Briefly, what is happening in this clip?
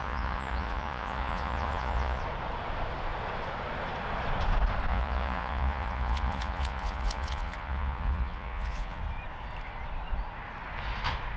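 Steady outdoor background noise with a low rumble, in keeping with traffic on a road running beside the pond.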